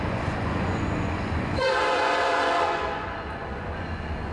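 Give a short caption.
A Norfolk Southern diesel freight locomotive, an EMD SD70M-2, sounds its multi-chime air horn in four blasts as it approaches and passes, the third blast shorter than the rest, over the rumble of its diesel engine. After it passes, the loaded flatcars roll by with a steady clickety-clack of wheels over the rail joints.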